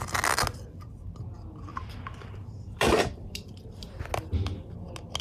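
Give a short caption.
Velcro on a plastic toy fruit being pulled apart: several short rasping tears at irregular intervals, with light clicks and clacks of hard plastic toy pieces on a plastic cutting board.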